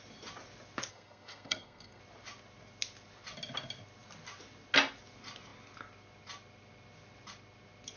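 Scattered light clicks, taps and rustles of hands handling fly-tying tools and materials at a vise, as a tool is slid over the hook to fold the tied-in fibres back. The sharpest click comes about four and a half seconds in.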